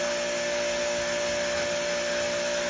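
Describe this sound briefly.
Portable pressure washer spraying water through a nozzle onto a split-type air conditioner's indoor coil: a steady motor whine over the hiss of the water jet.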